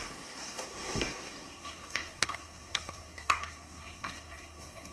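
A boxer dog having a mild focal head seizure: a soft rustle and a low thump near the start and another about a second in, then irregular sharp clicks and wet smacks from its jaws and lips, a few per second at most. A faint steady low hum runs underneath.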